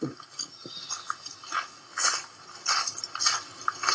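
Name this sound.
footsteps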